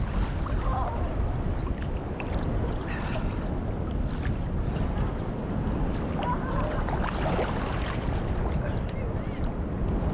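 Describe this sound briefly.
Sea water sloshing and splashing around a GoPro held at the waterline in choppy water. A steady low rumble of water and wind on the microphone, with frequent small splashes.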